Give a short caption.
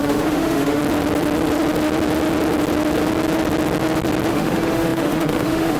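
HobbyKing F550 hexacopter's brushless motors and propellers buzzing in flight, a steady hum that wavers slightly in pitch as the throttle changes, over a haze of wind noise.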